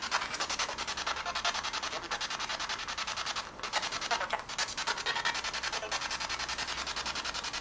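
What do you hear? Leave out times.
Spirit box, a handheld radio, sweeping rapidly through the radio band: a steady, fast chopping static.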